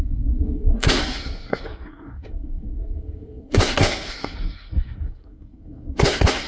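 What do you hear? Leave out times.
Suppressed AR-15 carbine with an 11.5-inch barrel and an ID UA .223 suppressor, firing deliberate single shots.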